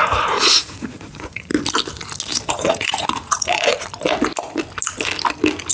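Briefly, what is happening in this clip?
Close-miked crunching and chewing of cheese-sauce-dipped fried chicken: a dense run of crisp crackles, with a few louder bites along the way.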